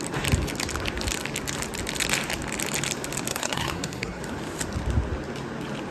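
Clear plastic card sleeve crinkling and crackling as a trading card is handled and slid out of it, in an irregular run of quick rustles.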